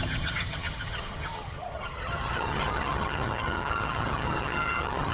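A few short, faint bird calls in the second half, repeated single notes over low background hiss.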